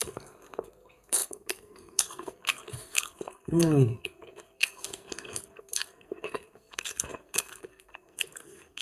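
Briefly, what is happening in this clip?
Close-up mouth sounds of a person biting into and chewing a whole lightly salted iwashi herring: many short wet clicks and smacks.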